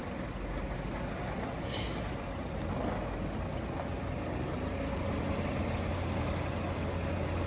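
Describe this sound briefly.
Scania R420 tractor unit's diesel engine running steadily at low revs as the truck drives slowly.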